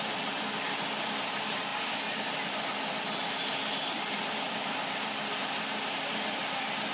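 Heavy truck's diesel engine running steadily at low speed while it hauls a tracked mobile screening plant on a multi-axle low-bed trailer.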